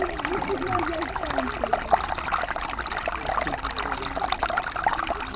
R. do Bairro dos Freixos, Boidobra, Portugal - Caminhada PreAmp
Parque Multiusos Duppigheim - Tascam DR-05 - PreAmp - Projeto Abraça a Escola